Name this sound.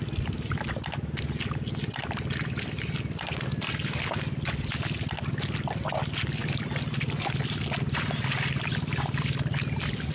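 water splashing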